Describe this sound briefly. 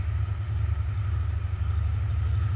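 TasRail diesel locomotive TR07 approaching with a low, steady rumble that slowly grows louder.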